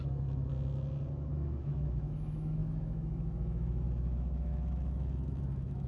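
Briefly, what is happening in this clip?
MAZ-103 city bus under way, heard from inside the cabin.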